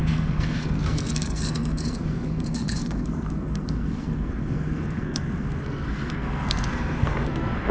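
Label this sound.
motor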